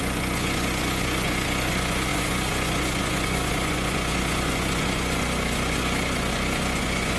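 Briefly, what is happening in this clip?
Small gasoline engine of a Woodland Mills HM122 portable band sawmill running steadily at idle, being warmed up before cutting.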